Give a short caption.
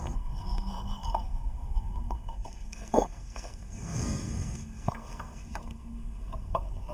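Scattered scrapes and clicks of a fabric strap wrench being worked around the oil filter.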